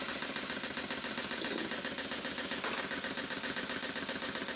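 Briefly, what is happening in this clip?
Stuart model beam engine running fast on compressed air, with a rapid, even rattle of knocks that sounds like a machine gun.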